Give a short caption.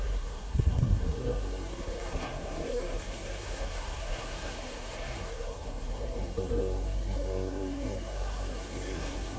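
Old KONE hydraulic elevator running.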